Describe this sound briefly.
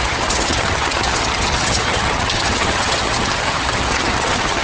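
Steady rain falling on wet pavement, with scattered individual drops ticking.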